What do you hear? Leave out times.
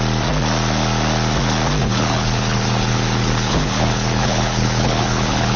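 Car audio subwoofer system, Rockford Fosgate, playing one sustained low bass tone at high level. It comes in suddenly and holds steady without a break.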